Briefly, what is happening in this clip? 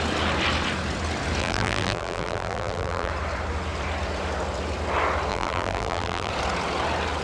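Le Rhône rotary engine of a Bristol M1C monoplane running in flight over a steady low drone. The propeller-driven engine sound swells and fades several times as the aircraft passes and turns.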